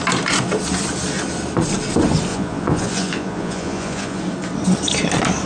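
Scattered clicks and light knocks of hands handling the needle and presser-foot area of a Singer Fashion Mate 360 sewing machine, over a faint steady low hum, with a sharper knock at the very end.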